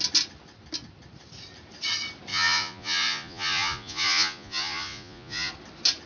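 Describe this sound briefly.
Hand-milking a cow into a steel bucket.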